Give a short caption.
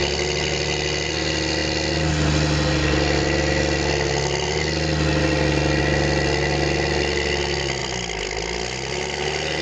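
Challenger tractor diesel engine running steadily under load while pushing silage.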